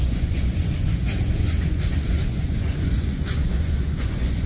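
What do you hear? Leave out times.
Freight train of tank cars and covered hopper cars rolling past: a steady low rumble of steel wheels on rail.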